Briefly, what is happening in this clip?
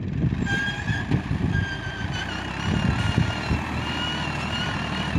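Al-Ghazi farm tractor engine working hard under load, trying to drag a loaded sand trolley through soft sand.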